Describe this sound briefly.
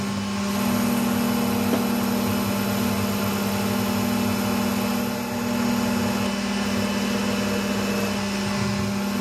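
Metal lathe running, turning the outside diameter of an aluminium piston blank.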